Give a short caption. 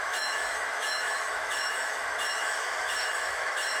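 Model diesel locomotive sound, with the engine running as a steady hiss and hum.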